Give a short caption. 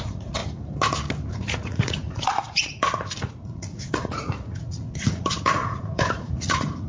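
Pickleball paddles hitting a plastic pickleball back and forth in a doubles rally.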